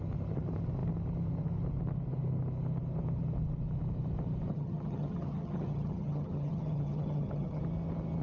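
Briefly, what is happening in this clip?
Motorcycle engine running steadily at cruising speed, a low even drone, under a rush of wind and road noise.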